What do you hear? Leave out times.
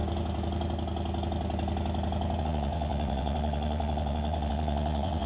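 2023 Harley-Davidson Road Glide ST's Milwaukee-Eight V-twin, breathing through a Fuel Moto Contender 2-into-1 exhaust with its baffle pulled out, idling just after a cold start.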